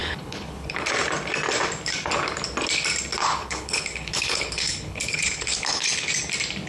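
Wooden lace bobbins clicking and clacking against one another as pairs are picked up and laid aside on a bobbin-lace pillow: an irregular run of light, sharp clicks.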